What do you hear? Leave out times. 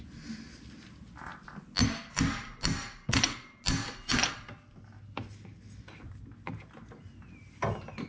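Claw hammer striking a hand impact screwdriver to break loose the tight screws of a 125cc ATV clutch cover.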